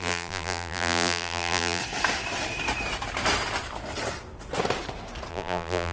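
A cloth rustling and brushing as it is pulled over a wire cage trap, with a few light knocks from the trap being handled.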